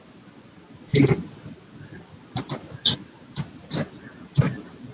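Scattered sharp clicks from a computer mouse and keyboard being worked, about eight in all with short quiet gaps, the loudest a quick double click about a second in.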